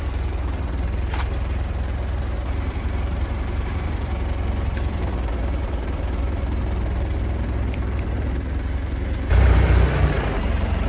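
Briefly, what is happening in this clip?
Tractor engine running steadily with a low, even drone while the tractor skids a log, with a few faint sharp clicks along the way.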